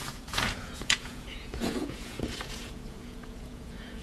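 Pages of a paper tool flyer rustling as they are flipped and pressed flat, with a few sharp swishes in the first second or so and fainter handling after.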